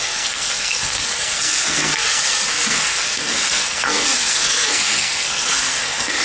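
Chicken pieces sizzling in hot oil in a metal pot. From about one and a half seconds in, a metal ladle scrapes and stirs through them.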